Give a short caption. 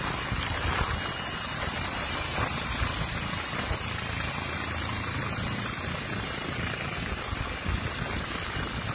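Hovering helicopter heard from its open cabin door during a hoist rescue: rotor and turbine engine running steadily, with dense low rotor pulsing, rushing air, and a constant high turbine whine.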